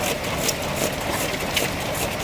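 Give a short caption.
Vintage horizontal single-cylinder stationary engine running, with sharp, irregularly spaced reports.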